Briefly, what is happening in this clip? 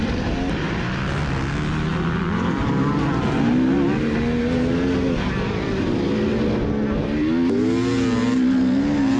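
Dirt bike engine heard from on board the bike while it is ridden around a motocross track, revving up and down with the throttle so its pitch keeps rising and falling.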